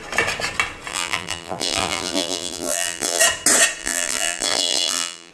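Wire spider strainer scraping and clinking against a steel wok as stir-fried squid rings are scooped out and tipped into a dish, a quick run of small clicks and scrapes that grows into louder clatters about three seconds in, then stops shortly before the end.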